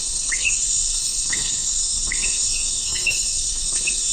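Dense night chorus of insects in the Amazon rainforest: a steady high-pitched trilling hiss, with a short rising chirp from another animal repeated about every three-quarters of a second.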